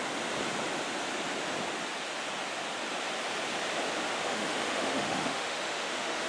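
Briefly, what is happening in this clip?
Ocean surf breaking and washing on the shore: a steady rushing wash that swells and eases slowly.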